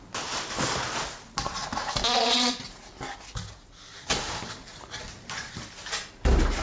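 Cardboard and foam packaging being handled: rustling and scraping as a cardboard frame is pulled off the packed printer, with a short squeak about two and a half seconds in and a dull thump about a second before the end.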